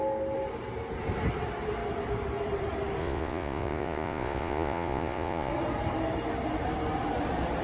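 Osaka Metro 23 series electric train pulling away from the platform: a short horn blast right at the start, then the traction motors' whine rising steadily in pitch as the train speeds up, over the rumble of wheels on the track.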